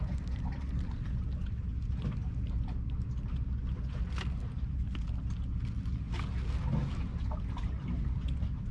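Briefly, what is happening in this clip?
Kittens chewing and lapping wet kitten food from a bowl right next to the microphone: scattered small wet clicks over a steady low rumble.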